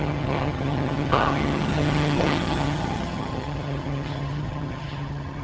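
A low, steady mechanical rumble with a hum, like an engine running, slowly fading, with a couple of faint taps about one and two seconds in.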